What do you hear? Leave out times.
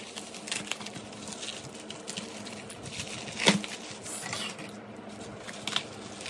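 Bubble wrap and plastic packaging crinkling and rustling as it is handled and pulled off by hand, with sharp crackles through the first two-thirds.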